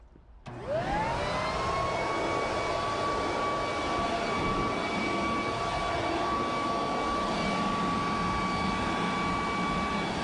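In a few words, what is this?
leaf blower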